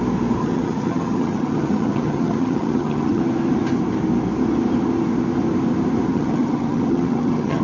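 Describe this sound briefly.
JCB backhoe loader's diesel engine running steadily as the backhoe arm digs and dumps soil, a constant drone, with a few faint clicks.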